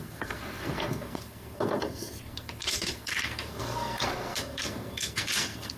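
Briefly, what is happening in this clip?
Creality Ender-5 S1 3D printer parts being unpacked by hand: foam packing and metal frame pieces lifted out and set down on a table, with scattered knocks and clicks.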